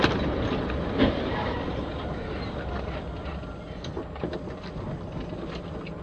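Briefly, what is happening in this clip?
Steady road and tyre noise of a vehicle driving on a wet highway, picked up by a dashcam, easing slowly.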